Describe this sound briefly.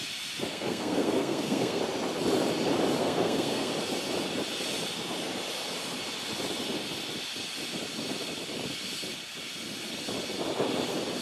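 Steam locomotive hissing steadily, with a rushing roar that swells and fades several times.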